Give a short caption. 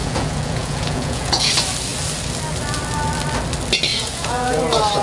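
Metal ladle scraping and clinking in a steel wok as fried rice is scooped out and portioned onto plates, with sharp scrapes and knocks over a steady low rumble.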